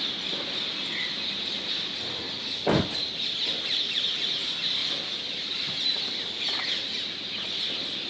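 Morning bird chorus: many birds chirping and calling over a steady high-pitched din. One loud thump about two and a half seconds in.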